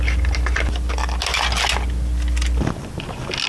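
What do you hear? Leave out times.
Small plastic and metal clicks and rattles from hands handling instrument-cluster parts and tiny screws, coming in short irregular clusters.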